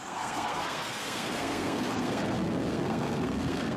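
F/A-18 jet engines running loud as the jet lands on a carrier flight deck: a dense, rushing roar that drops in pitch over the first couple of seconds, then holds steady.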